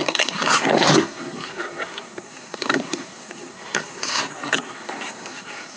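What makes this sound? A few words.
climbing gear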